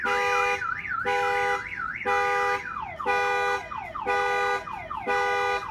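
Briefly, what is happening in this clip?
Excalibur 1670 car alarm going off on a Ford F-150, set off by opening the truck's rear lid.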